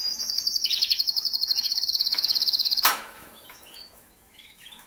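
Canary singing a fast, high trill that cuts off about three seconds in at a sharp click, followed by softer scattered chirps.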